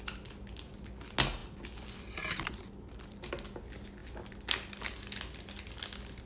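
Clear plastic packaging crinkling and crackling in the hands as a small wrapper is opened, a run of irregular sharp crackles, the loudest about a second in.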